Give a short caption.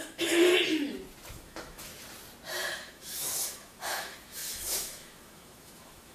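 A person gasping and panting through the mouth.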